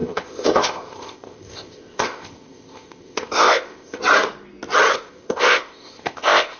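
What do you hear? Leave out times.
Plastic and foil trading-card wrapping crinkling and tearing as a card box is unwrapped and opened.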